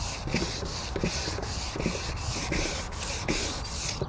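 Hand sanding block with plastic-backed 3M abrasive rubbed back and forth over a varnished wooden board: a rhythmic hiss of quick strokes, about three a second, that stops near the end. The cured varnish is being flatted before a final satin coat.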